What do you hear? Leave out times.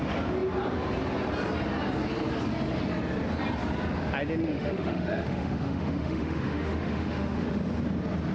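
A steady low hum runs under indistinct voices of people nearby, with no clear words.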